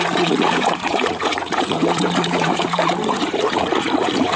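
A hand swishing and scrubbing a plastic toy in a tub of water: continuous, irregular splashing and sloshing.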